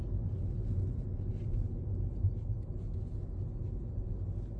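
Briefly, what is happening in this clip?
Road noise inside a moving car: a steady low rumble of engine and tyres, with a few faint clicks.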